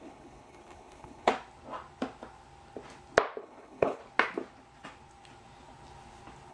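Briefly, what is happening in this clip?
Irregular clicks, taps and clacks of a screwdriver working screws out of a hard plastic housing, with tools knocking against the plastic and the wooden worktable. A faint steady hum runs underneath.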